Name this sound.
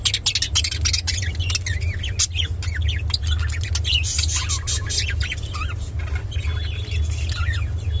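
budgerigar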